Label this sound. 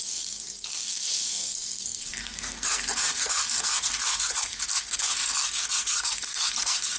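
griddle sizzle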